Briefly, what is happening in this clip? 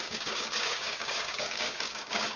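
Crinkling of a plastic pasta bag being opened and handled, and dry fusilli pasta pouring into an empty metal saucepan, the hard pieces clattering against the metal in a dense stream of small clicks.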